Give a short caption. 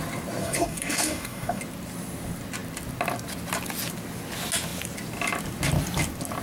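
Plastic Lego bricks clicking and clattering in irregular, scattered taps as pieces are handled and pressed onto the model truck.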